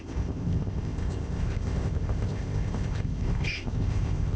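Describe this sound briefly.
Steady motorcycle running noise mixed with wind rumble as riders pass on a dirt trail.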